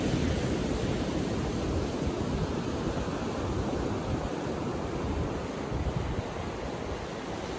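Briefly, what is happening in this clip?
Small ocean surf breaking on a sandy beach and washing up the shore.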